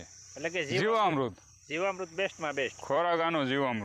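A man talking in short phrases over a steady, high insect drone.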